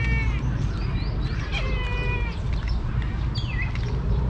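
Two drawn-out, meow-like animal calls about two seconds apart, then a short falling call near the end, over a steady low rumble.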